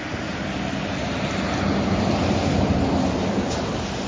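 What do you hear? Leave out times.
Class 66 diesel-electric freight locomotive, with its two-stroke V12 engine, approaching under power.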